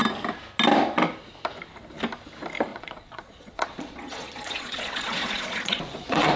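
Water poured from a glass jar into the plastic water tray of a tabletop wet tile saw, a steady pour starting about four seconds in. Before it, a run of knocks and clicks as the saw's blade and plastic parts are handled, the loudest about a second in; more plastic knocks near the end as the table top is set back on.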